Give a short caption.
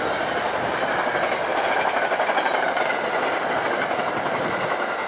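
Metro-North push-pull passenger train, a locomotive hauling a string of coaches, passing at speed.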